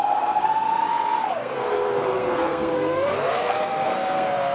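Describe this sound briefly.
Brushless motors and 3-inch propellers of a toothpick micro quadcopter (Eachine 1105 5200kV motors, Emax Avan 3x2.4 props) whining in flight, heard from a camera mounted on the quad.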